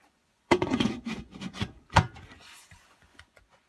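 A burst of knocks and rubbing clatter starting about a second in, with one sharp knock a little past the middle, then a short hiss and a few light ticks.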